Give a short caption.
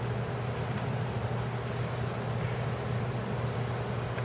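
Steady background noise of a large hall: a constant low hum with an even hiss over it, and no distinct events.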